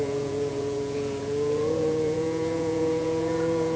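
A quiet, steadily held chord on a keyboard pad, with a slight shift in the notes about two seconds in.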